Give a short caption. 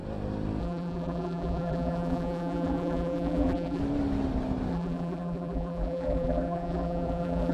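KTM Duke motorcycle's single-cylinder engine under way, its revs climbing and dropping again and again as the rider accelerates, changes gear and rolls off, over a steady rush of wind and road noise.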